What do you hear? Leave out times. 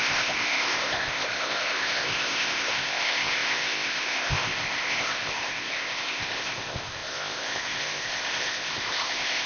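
Chicken pieces in curry paste sizzling steadily in a nonstick frying pan while being stirred with a silicone spatula.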